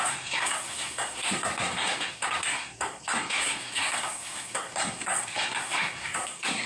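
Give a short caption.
Table tennis multiball drill.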